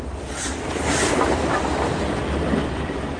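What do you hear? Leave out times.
Model train running on its track, its wheels clattering with sharp clicks over the rail joints.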